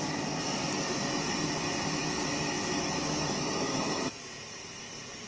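Steady loud rushing noise that drops suddenly to a quieter steady hiss about four seconds in.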